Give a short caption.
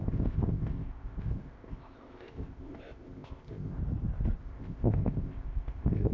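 Wind buffeting the microphone in uneven gusts, a low rumbling that swells and drops several times.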